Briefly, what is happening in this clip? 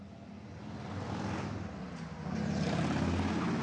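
A motor vehicle drives past close by on the street.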